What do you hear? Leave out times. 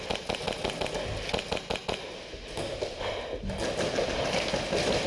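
Airsoft rifles firing.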